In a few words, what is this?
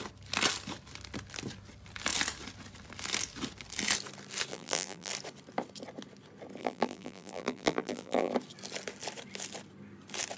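slime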